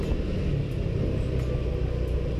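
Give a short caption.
Motorcycle engine running steadily while riding, mixed with wind rumbling on the microphone.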